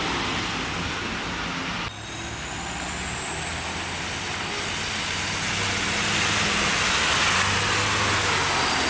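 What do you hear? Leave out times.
Diesel double-decker bus engines running as the buses pull away and drive close past, with traffic noise.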